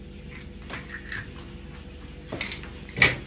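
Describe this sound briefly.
Kitchen dishes and utensils being handled on a wooden counter: a scattered series of sharp clicks and knocks.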